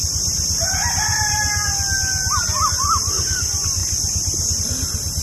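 A rooster crowing once, a drawn-out call starting about half a second in, followed by a few quick warbling notes. A steady high insect buzz and a low rapid throb run underneath.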